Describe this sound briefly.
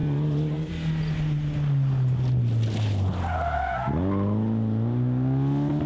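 Rally car engines at full throttle, several cars in turn, the engine note climbing and dropping again and again as they rev out, shift and lift off. Tyres skid and squeal briefly a few times.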